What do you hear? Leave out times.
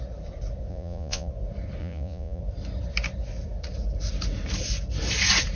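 Hands rubbing and pressing a glued paper panel onto a cardstock card base: faint paper rustling and rubbing.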